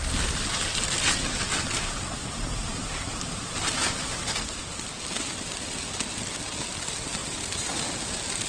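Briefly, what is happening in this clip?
Wood campfire crackling, with scattered sharp pops over a steady hiss.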